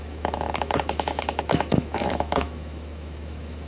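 A baby's fingers tapping and scratching a plastic baby bottle on a high-chair tray: a quick run of light clicky taps for about two seconds, one sharper knock near the middle, then they stop.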